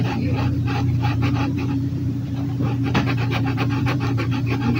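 Red Sharpie felt-tip marker scratching on paper in rapid short strokes, several a second, as an area is coloured in. A steady low hum runs underneath.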